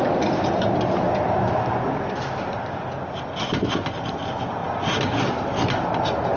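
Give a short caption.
Utility knife slicing and scraping lengthwise along an old fishing rod grip, cutting slits to strip it off the blank, with a few sharp knocks in between.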